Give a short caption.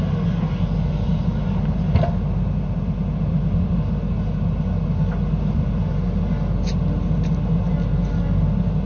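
JCB backhoe loader's diesel engine running steadily under load while it digs and loads soil.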